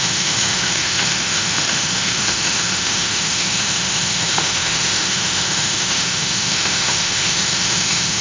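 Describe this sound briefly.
Thin slices of chicken breast frying in ghee in a stainless steel pan over a low flame: a steady sizzling hiss.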